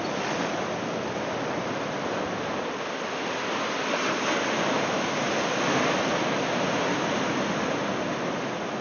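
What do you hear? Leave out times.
Heavy typhoon-swell surf breaking on the shore.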